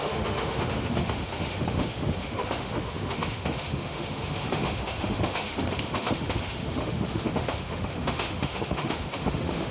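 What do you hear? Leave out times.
Passenger train running at speed, heard from the carriage window: a steady rolling rumble with the clickety-clack of the wheels over the rail joints.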